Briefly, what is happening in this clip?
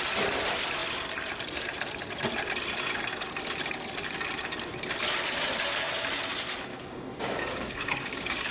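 Table-top tablet and capsule counting machine running: a steady, dense rushing clatter of pills tumbling around its rotating feed bowl.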